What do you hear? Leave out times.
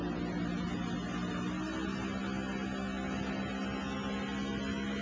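Motorboat engine running steadily under way, with water and hull noise underneath.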